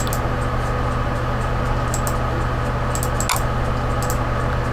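Computer mouse clicking: faint small clicks and one sharper click about three and a half seconds in, over a steady low hum.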